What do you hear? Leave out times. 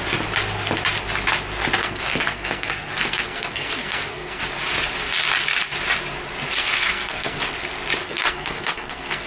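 Plastic bubble wrap crinkling and rustling as a package is pulled open and unwrapped by hand, with many scattered sharp crackles.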